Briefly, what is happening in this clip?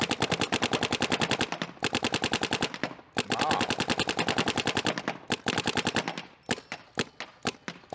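Paintball marker firing long, rapid strings of shots, with a few brief breaks.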